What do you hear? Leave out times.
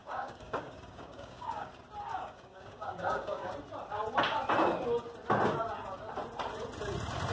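Indistinct men's voices in a small room, with a few sharp knocks of pool balls.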